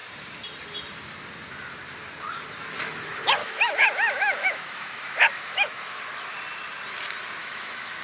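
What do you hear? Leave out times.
Puppies giving a few short barks.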